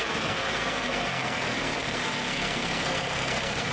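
A motor vehicle's engine idling steadily.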